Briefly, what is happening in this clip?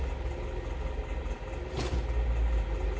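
A steady low hum underneath.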